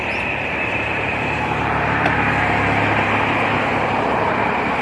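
A motor vehicle passing by, its noise swelling to a peak about two and a half seconds in and then fading, with a short click in the middle.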